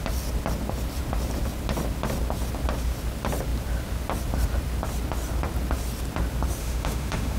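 Chalk writing on a chalkboard: a string of faint, irregular sharp taps and scratches as letters and symbols are written.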